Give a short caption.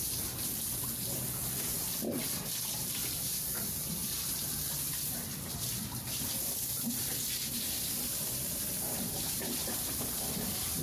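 Water from a hose spraying steadily onto pigs and the wet concrete floor of their pen, with pigs grunting briefly now and then.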